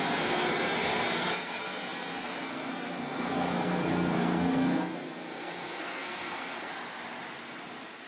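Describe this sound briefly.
Arriva Trains Wales diesel multiple unit running close past the platform under power, engine drone and wheel noise together.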